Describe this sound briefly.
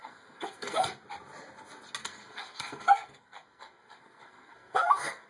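Shih tzu whining and whimpering in short, repeated cries that bend up and down in pitch, with scattered sharp clicks between them.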